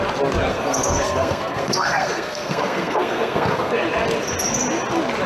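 Indoor futsal play: the ball is kicked and thuds on the sports hall floor now and then, with a few short high squeaks from shoes on the court. Spectators chat throughout.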